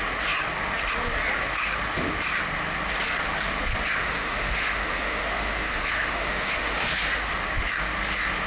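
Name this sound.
vegetable peeler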